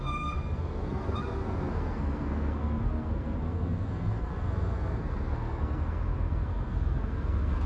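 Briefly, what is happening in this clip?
Street traffic at a city intersection.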